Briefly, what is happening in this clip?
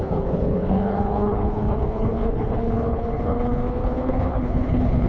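Honda CBR1000RR-R Fireblade SP's inline-four engine running through an SC Project exhaust with the catalytic converter deleted, under way with wind rush.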